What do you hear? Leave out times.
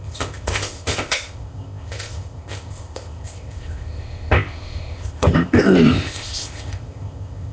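Oracle cards being shuffled and handled: a scatter of light clicks and snaps over a low room hum.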